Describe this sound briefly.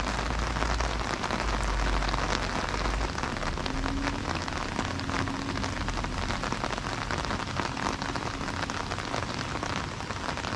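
Steady rain falling: a dense, even patter of drops on wet surfaces.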